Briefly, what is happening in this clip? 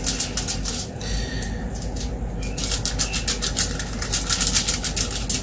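Chef's knife trimming fat off a raw beef brisket flat on aluminium foil: a stream of faint small clicks and crackles as the blade works through the fat.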